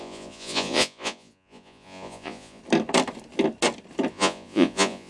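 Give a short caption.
Stiff clear plastic packaging crinkling and crackling as it is handled and worked apart.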